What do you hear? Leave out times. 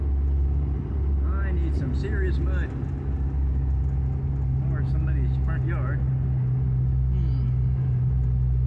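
Jeep engine running under way, heard from inside the cabin as a steady low drone.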